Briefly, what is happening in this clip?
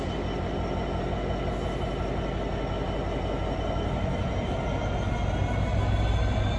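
Class 66 diesel locomotive's two-stroke V12 engine working hard as it pulls away with a train of loaded hopper wagons.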